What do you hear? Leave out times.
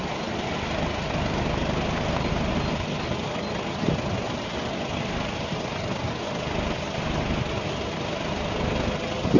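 Regional electric passenger train passing over a level crossing.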